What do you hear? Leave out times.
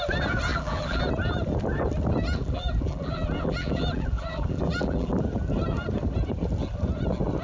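A flock of snow geese calling overhead, a dense chorus of many overlapping honks.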